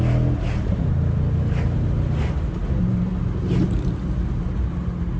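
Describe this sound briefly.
2009 Mustang GT's 4.6-litre three-valve V8 through a Pypes Violator axle-back exhaust, heard from inside the cabin, pulling under acceleration through the manual gears.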